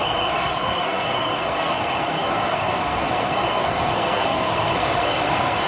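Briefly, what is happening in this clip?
MTH model freight train running on an outdoor layout: a steady rolling drone that grows slowly louder.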